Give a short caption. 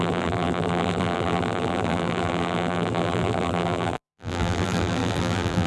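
Steady wash of small waves on a sandy beach mixed with wind on the microphone.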